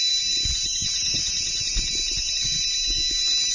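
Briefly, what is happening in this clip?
Steady high-pitched electrical whine and buzz from the running high-voltage coil setup and its power inverter, several fixed tones sounding at once.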